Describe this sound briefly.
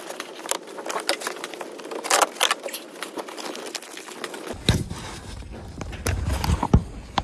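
Pliers working a spring hose clamp on the thermostat housing hose: irregular sharp metal clicks and clinks of the tool against the clamp, some louder than others.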